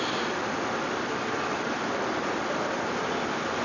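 A steady, even hiss with no other events, holding at one level throughout.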